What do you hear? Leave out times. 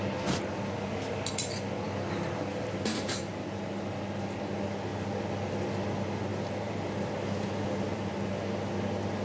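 Steady hum of a commercial kitchen's ventilation.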